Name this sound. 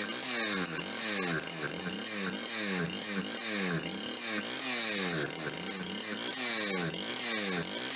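chainsaw engine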